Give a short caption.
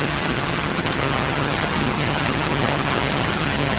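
Microlight aircraft in flight: a loud, steady rush of wind and engine noise, with no change in pitch or level.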